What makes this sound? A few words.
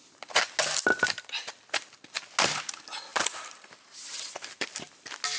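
clinking objects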